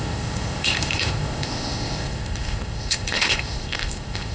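A few light plastic clicks and rattles as wires and small connectors on an RC crawler chassis are handled and pulled free, spaced irregularly with the sharpest ones about three seconds in.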